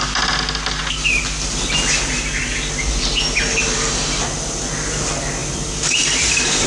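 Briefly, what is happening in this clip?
Birds chirping with short calls at intervals over a faint steady hum.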